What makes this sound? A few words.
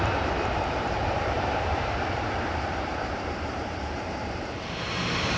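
jet airliner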